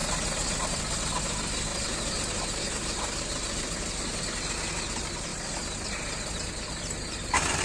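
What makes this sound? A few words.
tractor engine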